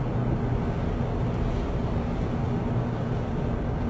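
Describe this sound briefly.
A boat's engine drones steadily under loud wind and sea noise at sea.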